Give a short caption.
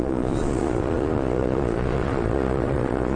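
Steady roar of a river in flood, fast brown water rushing.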